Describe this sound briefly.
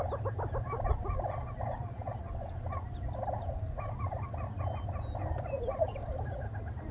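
Lesser prairie chickens calling on their lek.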